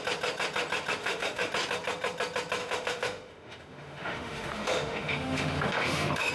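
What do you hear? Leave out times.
Doosan excavator's hydraulic rock breaker hammering rock.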